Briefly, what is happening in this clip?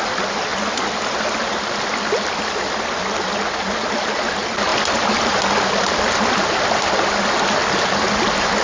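Steady rushing noise like flowing water, with light clicks of sticks being laid on a campfire grate.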